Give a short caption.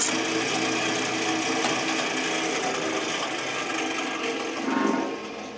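Bandsaw running steadily and cutting through a wooden block, with a rasping sound from the blade in the wood over the motor hum.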